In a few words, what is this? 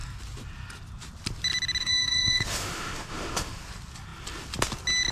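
pinpointer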